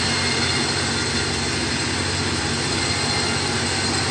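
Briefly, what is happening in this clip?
Homemade band sawmill running steadily while sawing trembesi (rain tree) timber: a low machine hum under a broad, even hiss.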